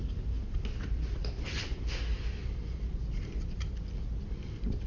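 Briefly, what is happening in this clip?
Scattered light clicks and rustling.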